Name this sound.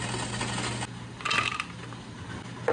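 utensils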